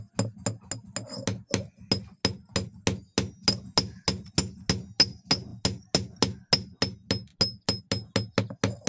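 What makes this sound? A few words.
hammer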